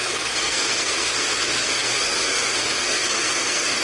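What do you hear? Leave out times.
Steady static hiss from a Sangean weather radio's speaker, with no voice coming through: the weather station's signal is too weak to be received cleanly.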